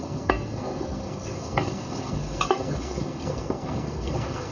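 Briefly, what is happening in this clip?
A spatula stirs and scrapes a thick tauco sauce in a pot over low heat.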